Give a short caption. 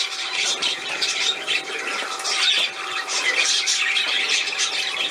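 Budgerigars chattering and squawking continuously, with the splash of a small fountain jet in a water bowl as the birds bathe.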